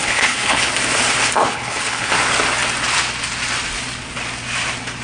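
Bubble wrap crinkling and crackling as a wrapped item is pulled out of a cardboard box, with a sharp click about a second in.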